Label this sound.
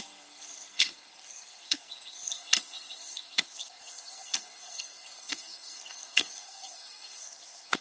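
chopping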